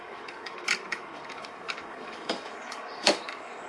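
A handful of sharp, short metallic clicks and taps from a screwdriver working a terminal screw on a motorcycle battery, the loudest about three seconds in.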